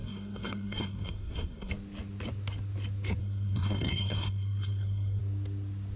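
Steel valve spring compressor (threaded rod, nut and lever) being handled: a run of light metallic ticks, about three or four a second, then a louder ringing metal clink about two-thirds of the way through. A steady low hum runs underneath.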